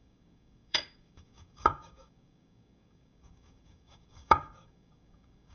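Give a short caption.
Broad-bladed kitchen knife halving strawberries on a wooden cutting board.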